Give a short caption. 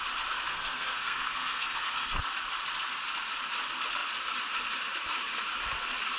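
Steady rush of flowing water.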